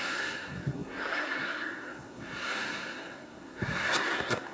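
A hiker's breathing close to the microphone: about four evenly paced breaths, each a soft airy swell a little over a second long.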